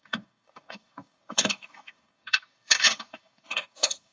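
Small metal bolts, washers and nuts clinking and clicking as they are handled and fitted through the plastic wall of a storage tote: a run of irregular short clinks, louder and closer together in the second half.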